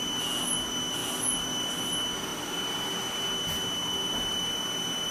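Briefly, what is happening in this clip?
Haas ST-20 CNC lathe spindle speeding up with a rising whine that settles into a steady high whine.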